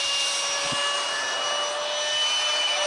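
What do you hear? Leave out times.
Detrum 70mm electric ducted fan of an RC flying-wing jet whining at high throttle as it makes four close passes.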